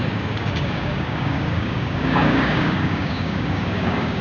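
Steady outdoor background rumble with no speech, swelling a little about two seconds in.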